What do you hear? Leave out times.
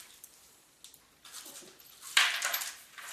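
Small flint flakes and chips clinking and clattering as they are handled and picked up around a shattered flint core on a stone anvil.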